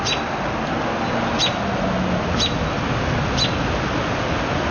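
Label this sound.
bird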